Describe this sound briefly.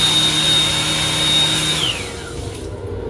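Long Island Rail Road M7 railcar running, heard inside its restroom: a steady rumble and hum broken by several bursts of hissing and a few sharp clicks.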